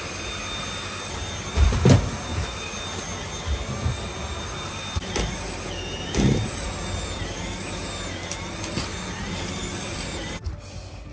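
Vacuum cleaner running steadily, with two dull thumps, then switched off about ten and a half seconds in.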